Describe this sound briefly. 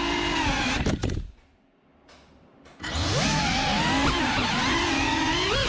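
GEPRC Cinelog 35 cinewhoop drone's motors and propellers whining, the pitch swelling and dipping with the throttle.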